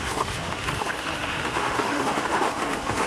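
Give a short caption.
Bicycle tyres rolling over a loose gravel track, a steady dense crunch and rattle of many small knocks from the stones and the jolting bike.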